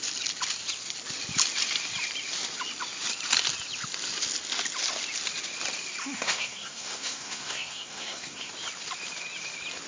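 Young chickens clucking faintly, with short high peeps scattered through, over light clicks and rustles.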